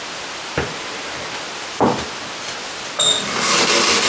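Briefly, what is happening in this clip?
Chef's knife cutting mango on a wooden cutting board: a few single knocks of the blade on the board.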